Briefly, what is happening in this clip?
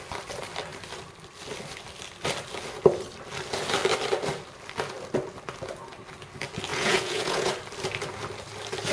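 Packaging wrappers crinkling and tearing as a parcel is unwrapped by hand, in irregular bursts.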